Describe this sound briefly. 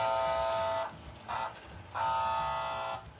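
Horn of an American Flyer Silver Streak toy diesel locomotive sounding five buzzy blasts.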